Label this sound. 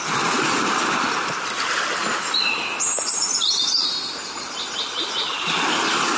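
birds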